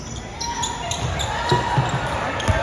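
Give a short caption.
A high school basketball game in a gym: the ball bounces on the hardwood while the crowd talks in a large echoing hall.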